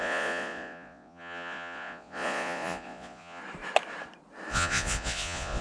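Heavy breathing close to the microphone, about one breath a second, with a single sharp click about three and a half seconds in. From about four and a half seconds in, footsteps and rustling through dry undergrowth.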